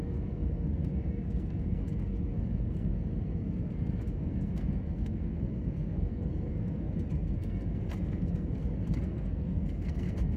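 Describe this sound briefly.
Cabin noise of an Airbus A320neo on approach with flaps extended: a steady low rumble of engines and airflow, with a faint steady hum over it.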